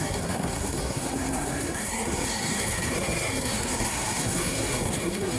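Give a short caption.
Tractor pulling a CrustBuster 60-foot central fill no-till drill through crop stubble.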